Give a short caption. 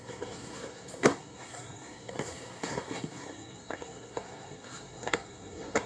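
Clear plastic food containers being handled: scattered knocks and clicks of plastic lids and boxes set down and moved.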